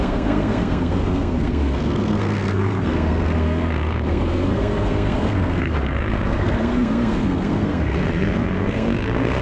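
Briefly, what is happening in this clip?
Yamaha YFZ450R race quad's single-cylinder four-stroke engine at race pace, heard from on board, its pitch rising and falling as the rider works the throttle and gears.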